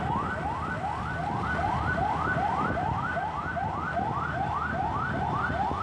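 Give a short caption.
Emergency siren yelping.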